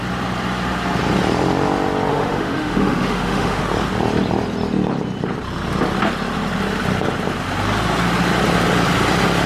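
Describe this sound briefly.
Kubota M6040SU tractor's diesel engine working under load as it drags its rotary tiller through flooded paddy mud, the engine note rising and falling a few times as the revs change.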